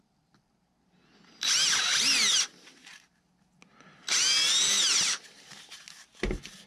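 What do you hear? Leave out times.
Cordless drill boring out holes in a wooden motor-mount plate.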